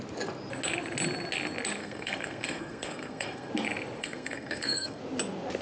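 Brass chakli press being screwed together: a run of light metallic clinks with a bright ring, about three a second, stopping about five seconds in.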